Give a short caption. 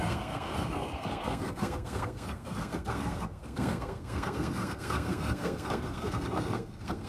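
Boat under way.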